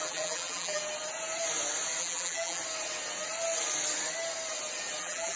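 Einhell 36 V cordless electric chainsaw running, its chain skimming across the face of a wooden tree-trunk slab to plane it flat. A steady motor whine with a hiss of cutting, swelling slightly about every two seconds as the bar passes over the wood.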